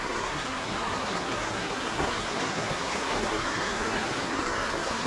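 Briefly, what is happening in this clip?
Steady rush of flowing water.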